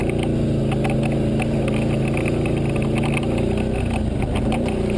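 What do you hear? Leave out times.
ATV engine running under riding load on a rough dirt trail.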